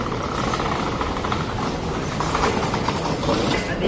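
Steady city street noise: a continuous din of traffic and surroundings with no single sound standing out.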